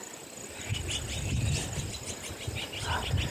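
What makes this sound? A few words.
outdoor ambience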